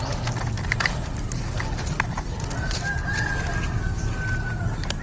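A rooster crowing: one long, held call about three seconds in, and another beginning near the end, over scattered clicks and rustling.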